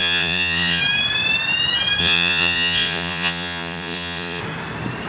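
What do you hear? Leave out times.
Swing bridge road-barrier warning alarm sounding a short rising tone over and over while the barriers lower across the road.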